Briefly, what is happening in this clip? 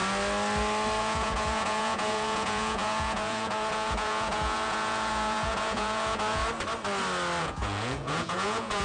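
Car engine held at high revs during a burnout, with the spinning tyres screeching underneath.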